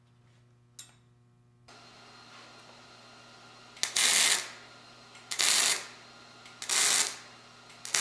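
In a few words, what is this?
welder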